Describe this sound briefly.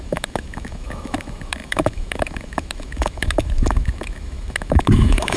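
Sea water lapping and splashing against a GoPro's waterproof housing at the surface.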